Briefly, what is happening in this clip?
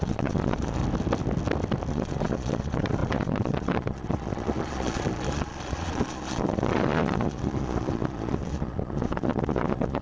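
Aprilia Pegaso 650 Strada's single-cylinder engine running at road speed through bends, mixed with heavy wind buffeting on the microphone. A few louder swells come and go.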